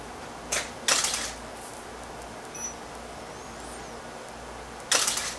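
Camera shutter firing during a photo shoot: a light click and then a louder shutter sound about a second in, and another shutter release near the end, over steady low room hum.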